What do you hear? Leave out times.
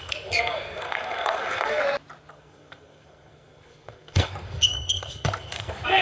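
Table tennis play in a large, echoing hall: sharp cracks of the ball off bats and table, squeaks of rubber-soled shoes on the court floor, and a player's shouts. It comes in two bursts of play.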